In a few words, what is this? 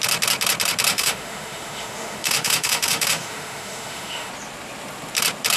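camera shutter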